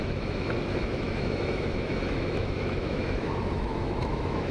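Taotao Zummer scooter riding at steady speed: its small engine drones beneath steady wind rush on the microphone.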